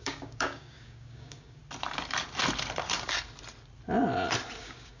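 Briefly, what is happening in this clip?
Small metal tools clinking and rattling, with scattered sharp clicks, as loose Allen keys are handled in a plastic pouch.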